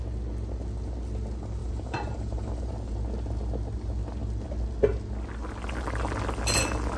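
A pot of pork and black bean stew bubbling at a boil over a steady low hum, with a couple of small clicks and a sharper clink near the end.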